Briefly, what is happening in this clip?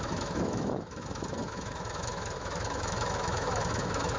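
Piper J-3 Cub's engine running steadily at low power, propeller turning.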